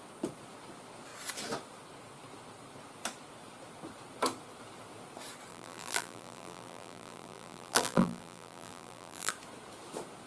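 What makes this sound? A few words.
epoxy spreader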